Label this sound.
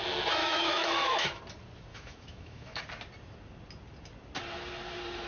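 drill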